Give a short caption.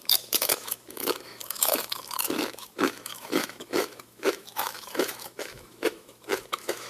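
Close-miked eating: a person chewing and crunching a mouthful of fried rice with fish balls and crisp fried sides.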